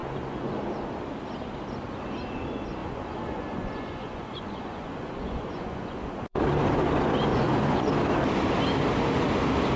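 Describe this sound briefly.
Urban outdoor ambience.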